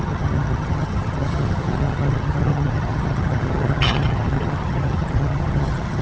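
Steady low outdoor rumble of distant road traffic, with two brief sharp clicks, one at the start and one about halfway, and a dull thump near the end.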